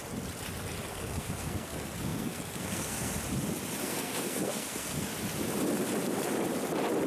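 Wind buffeting the microphone in uneven gusts, over the wash of choppy water.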